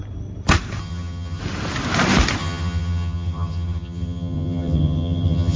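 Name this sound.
machete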